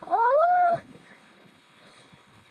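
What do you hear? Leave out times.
A woman's high-pitched wordless vocalizing: a string of short squeals and sung notes, several apart with quiet gaps, many rising in pitch as they start.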